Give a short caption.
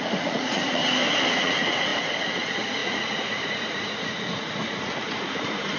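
Electric multiple-unit train, a Class 319 running with a London Midland Class 350 Desiro, passing through a platform at speed.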